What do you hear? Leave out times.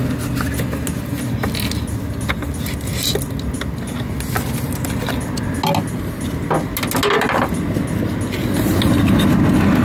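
Small clicks and taps of a screwdriver turning the Torx screw that holds a MAP sensor, with plastic and metal handling noise, over a low rumble in the background.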